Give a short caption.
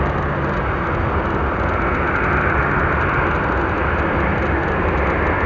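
Boeing 777-300ER airliner on final approach, its two GE90-115B jet engines making a steady, even jet noise that holds at one level as it descends toward touchdown.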